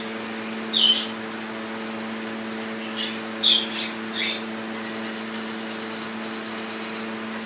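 Bengal cat's tongue licking a Siamese cat's head fur: about five short, soft wet lick sounds a second or more apart, over a steady electrical hum.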